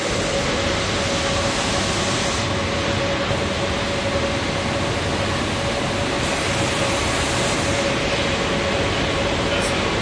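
Cabin noise inside a moving 81-775/776/777 metro car: steady rumbling running noise with a constant mid-pitched hum over it.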